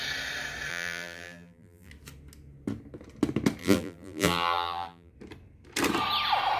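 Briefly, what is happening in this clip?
Hard plastic parts of a Bandai DX Zero-Two Driver Unit toy being unclipped and pulled apart: a run of sharp clicks and clacks.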